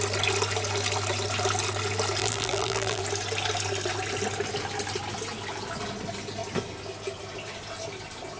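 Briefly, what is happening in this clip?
Return water from a hydroponic growing tower pouring and splashing into the reservoir tub, over the steady low hum of a 2000 L/h submersible pump.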